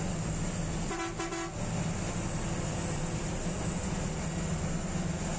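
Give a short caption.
Steady engine and road noise of a sleeper bus heard from inside its driver's cab.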